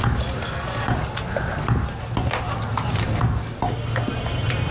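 Butcher's cleaver chopping goat meat on a wooden stump chopping block: a series of sharp chops at an irregular pace, a little under two a second.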